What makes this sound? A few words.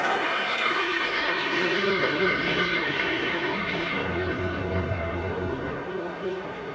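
jet engine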